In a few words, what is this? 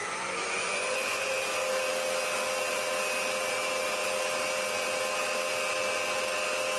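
stand mixer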